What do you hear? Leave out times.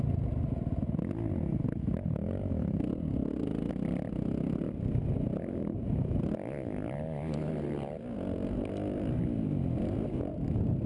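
Motocross dirt bike engine revving hard and dropping back again and again as the rider opens and shuts the throttle and shifts gears, heard up close from the bike itself.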